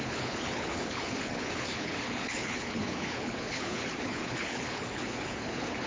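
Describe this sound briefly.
Milking-parlour machinery running steadily, with milking units attached to a row of cows, and a few faint clicks now and then.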